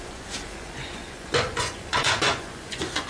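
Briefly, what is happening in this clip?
Stainless steel pots, lids, bowls and spoons clinking against each other while food is served, in three clusters of sharp clinks.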